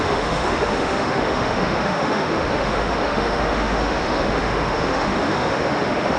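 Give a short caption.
Steady rush of a rocky jungle stream.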